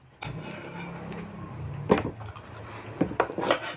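Water poured from a plastic jug into a plastic tumbler, starting about half a second in. It is followed by sharp knocks of a cup, jug and dishes set down on a table, once at about two seconds and three times near the end.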